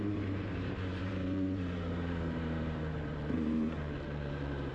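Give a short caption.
KTM 150 XC-W two-stroke dirt bike engine pulling under changing throttle on a trail.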